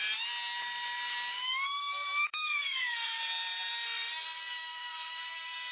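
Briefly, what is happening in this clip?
Table-mounted wood router running with a high whine as a straight bit cuts a groove in a wooden board. The pitch sags when the bit bites into the wood and climbs back as the load eases. The whine breaks off abruptly a few times.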